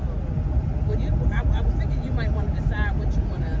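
Steady low road and engine rumble inside a moving car's cabin, under quieter talking.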